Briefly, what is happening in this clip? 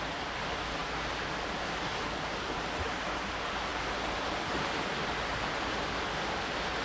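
Lake Superior waves washing against a rocky shore.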